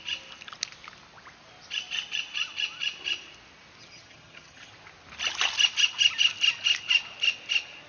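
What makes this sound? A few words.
bird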